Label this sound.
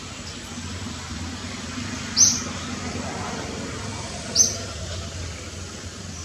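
bird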